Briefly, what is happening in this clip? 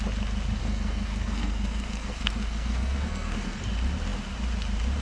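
Mercedes Sprinter van's diesel engine running steadily as the van crawls along a muddy track.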